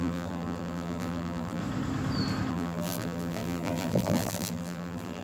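Steady low machine hum, with a short clatter of two or three sharp clicks and knocks about four seconds in as the plastic syringe gun is lifted out of its box.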